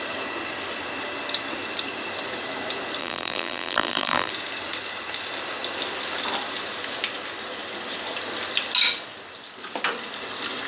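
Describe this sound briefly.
Cumin seeds, curry leaves and whole dried red chillies frying in hot ghee for a tadka (baghar): a steady soft sizzle with a few sharp clicks.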